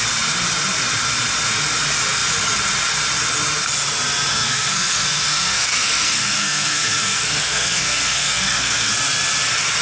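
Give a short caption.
Dental handpiece running a yellow extra-fine Spacefile for interproximal enamel stripping on the lower front teeth: a steady high whine over a hiss, its pitch shifting a few times.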